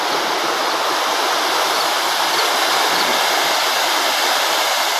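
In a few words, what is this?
waves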